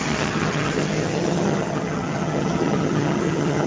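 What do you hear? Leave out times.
Sikorsky S-61N helicopter running on the ground with its rotor turning: a loud, steady noise of the twin turboshaft engines and rotor.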